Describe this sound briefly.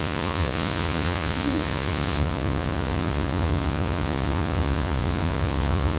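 Steady rush of a fast-flowing creek running over rocks and ice.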